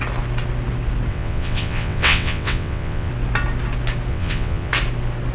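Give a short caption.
Crab leg shells cracking and snapping as they are broken apart by hand: a scatter of short sharp cracks.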